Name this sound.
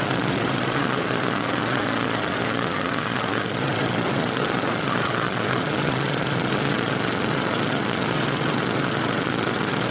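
lawnmower engine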